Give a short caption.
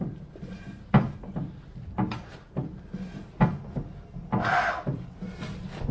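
Single-cylinder 1910 International Harvester Famous 8 hp engine being swung over by hand on its flywheels.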